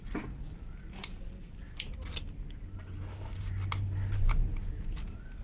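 Light scattered clicks and scratchy handling noises as a piece of insulating paper is worked in by hand under a starter motor's brush holder plate, against metal parts, with a low steady hum underneath that swells about three and a half seconds in.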